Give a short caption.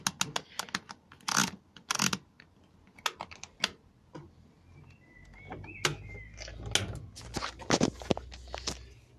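Scattered clicks, knocks and light scrapes of an old front-loading washing machine being handled at its control panel and drum.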